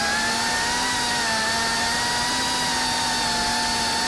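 Electric motors and propellers of an FPV racing quadcopter whining loudly at a high, nearly steady pitch, with only small dips in pitch as the throttle is held fairly even.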